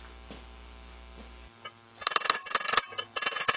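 Steady low electrical hum. About halfway through, a quick run of light metallic clinks and rattles with short ringing, as small metal parts are picked up and handled on the bench.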